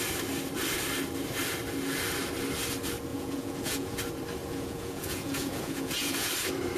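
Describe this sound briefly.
Hands rubbing and shifting a board of electrolytic capacitors over cardboard: irregular scraping and rustling bursts, over a faint steady hum.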